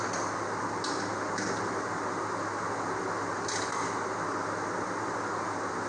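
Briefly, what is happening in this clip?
Wrench and socket ratchet clinking on the mounting bolts through an aluminum jon boat's transom as they are tightened.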